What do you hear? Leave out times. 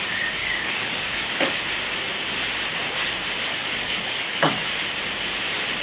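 Steady hiss of room and recording noise.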